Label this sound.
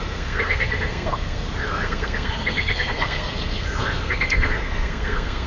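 frog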